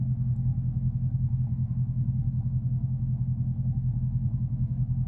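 Low, steady engine-like rumble with a fast, even throb, like a diesel ticking over.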